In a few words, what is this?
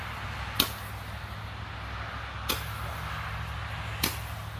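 firework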